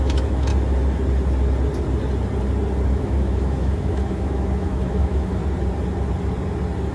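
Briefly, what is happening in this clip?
Turboprop airliner taxiing, heard from inside the cabin as a steady low engine drone with several held low tones.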